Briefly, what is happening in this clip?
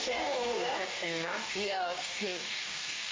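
Food frying in a pan with a steady sizzle. A pitched voice rising and falling in pitch sits over it.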